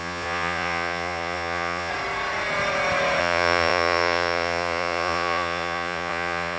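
Blade 450 X electric RC helicopter in flight: its brushless motor and self-made rotor blades give a steady whine of several tones. The pitch drifts slightly up and down as it manoeuvres, and the sound swells about halfway through.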